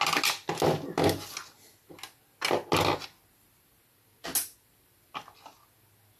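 Computer cables being handled and connectors plugged into a desktop motherboard's rear ports and its power supply: two clusters of knocks and scrapes in the first half, then three single sharp clicks about a second apart.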